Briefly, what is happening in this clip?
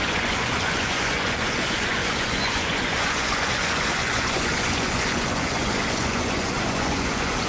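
Shallow spring-fed river running over a stony bed, with water spilling over the rim of a round spring well.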